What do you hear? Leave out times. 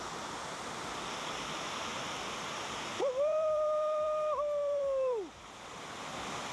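Waterfall: water falling and rushing over rocks, a steady loud roar. Two long, level-pitched calls cut through it.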